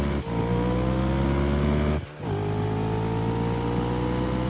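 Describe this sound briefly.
A vehicle engine accelerating hard through the gears: its pitch climbs and drops back at each of four shifts.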